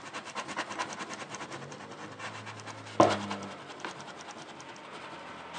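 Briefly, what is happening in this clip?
Oil pastel being rubbed and blended on paper with a small grey blending pad.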